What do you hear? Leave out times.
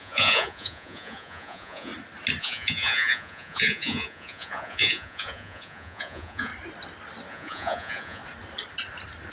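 Metal forks clinking and scraping against ceramic plates while two people eat instant noodles, with irregular short clicks and bursts of noodle slurping throughout.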